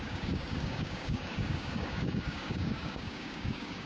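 Irregular low rumbling of handling and wind noise on a handheld phone microphone, over a faint steady hiss.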